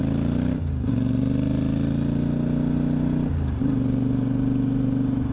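Triumph Speedmaster 865 parallel-twin motorcycle engine accelerating away from a standstill, its pitch rising, with two upshifts about one second and three and a half seconds in. Near the end the throttle closes and the engine drops back to an uneven pulsing beat.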